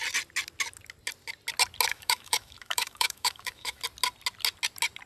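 Wire whisk beating eggs in a terracotta clay pot, its wires clicking against the pot in a quick, even rhythm of about six clicks a second as pepper and salt are mixed in.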